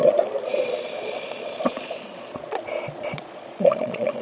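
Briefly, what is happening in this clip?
Scuba diver breathing through a regulator.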